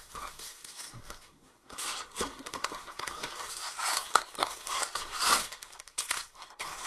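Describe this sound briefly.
Plastic wrapping and foil trading-card packs crinkling and tearing as a sealed hobby box is opened and its packs are handled. The sound is irregular, with many sharp crackles.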